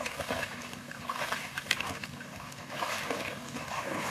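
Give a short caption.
Muddy water splashing and sloshing in bursts as hands grope through a shallow flooded field for fish, with small clicks and knocks.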